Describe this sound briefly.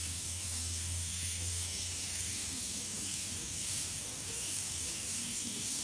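Air spray gun hissing steadily as it sprays hyper chrome (spray-on chrome) paint onto a motorcycle body panel, with a low hum underneath that comes and goes.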